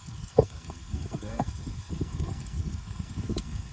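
Indistinct, muffled voice sounds over a low rumble, with a sharp knock about half a second in.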